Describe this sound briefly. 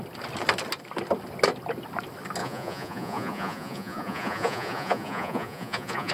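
Choppy water lapping and splashing against the side of a canoe, with wind buffeting the microphone. Scattered short knocks and splashes run throughout.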